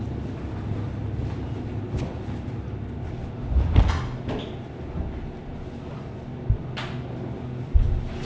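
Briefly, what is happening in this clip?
A steady low hum.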